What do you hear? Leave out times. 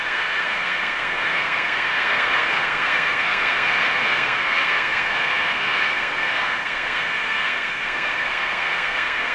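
Compressed air rushing steadily from the tip jets of a hose-fed cruciform hovering test model.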